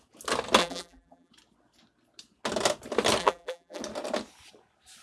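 Oil paint tubes being handled and rummaged through: several short bursts of rustling and clicking with pauses between.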